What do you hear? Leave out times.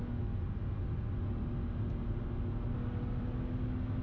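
Supercharged V6 of a Lotus Exige 350 Sport heard from inside the cabin, driven hard on track.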